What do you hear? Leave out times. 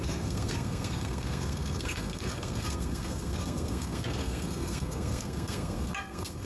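Fried rice sizzling in a wok, stirred with a metal spatula that scrapes and clanks against the pan every so often.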